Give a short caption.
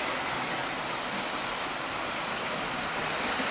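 G gauge model train running on the layout track: a steady rolling hiss of wheels and motor with a faint high whine, and no clear rhythm.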